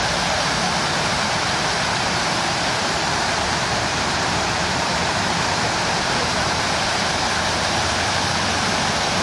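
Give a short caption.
Buckingham Fountain's jets and cascading tiers falling into its basin: a steady, unbroken rush of water.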